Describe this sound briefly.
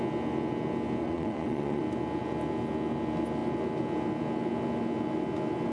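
Cabin noise of a Ryanair Boeing 737-800 in flight, heard from a window seat beside the wing. Its CFM56 jet engines and the airflow make a steady drone with several held tones, and a few faint clicks sound now and then.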